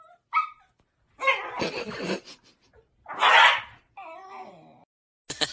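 Two Shiba Inus vocalizing at each other over a tennis ball: short whiny yips and grumbles that bend in pitch, with one loud harsh cry about three and a half seconds in.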